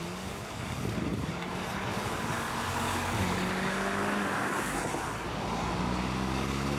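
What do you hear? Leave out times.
Volkswagen Golf engine accelerating hard, its pitch rising in steps through the gears, over a hiss of tyres on wet asphalt that grows louder as the car passes close.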